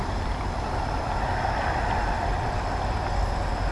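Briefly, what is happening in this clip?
Steady rumble of passing highway traffic.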